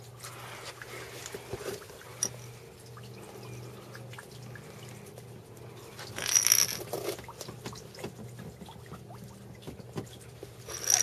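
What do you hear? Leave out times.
Car engine idling steadily through a new aftermarket exhaust with dual tips, heard as a faint, even low hum.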